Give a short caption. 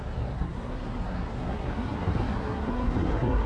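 City street traffic noise with a steady low rumble.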